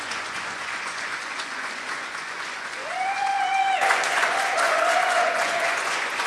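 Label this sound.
applause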